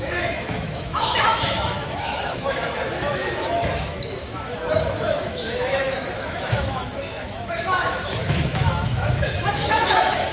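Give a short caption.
Volleyball play in a reverberant gym: ball strikes and thuds with players' shouts and calls.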